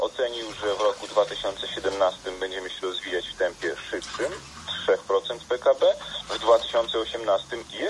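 Speech from a broadcast playing through a loudspeaker in a small room, with a faint high whine that comes and goes.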